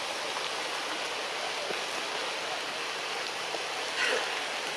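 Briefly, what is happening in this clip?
Steady rushing forest background noise, even and unbroken.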